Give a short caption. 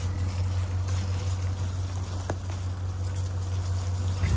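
Truck engine running with a steady low hum.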